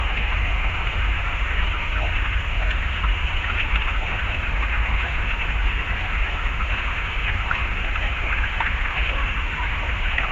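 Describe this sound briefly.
Shallow stream trickling steadily over stones.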